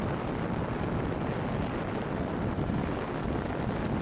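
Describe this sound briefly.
Wind rushing over the onboard camera's microphone on a Bixler 2 foam RC plane in flight, with the electric motor and propeller running underneath as faint whining tones that come and go.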